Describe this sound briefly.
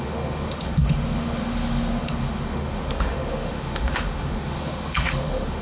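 Computer keyboard keys and mouse buttons clicking, about a dozen short clicks at irregular intervals, as Blender shortcuts are pressed and objects are placed. A faint steady hum lies underneath.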